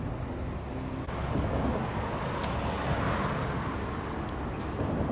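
Vehicle noise heard from afar: a rumbling hiss that swells from about a second in and eases off near the end.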